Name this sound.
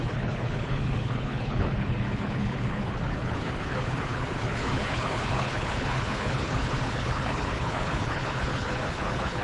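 noise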